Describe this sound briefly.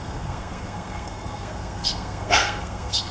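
Birds calling.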